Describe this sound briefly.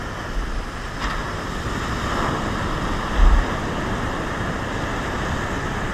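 Heavy ocean surf breaking and washing up a beach, with wind buffeting the microphone.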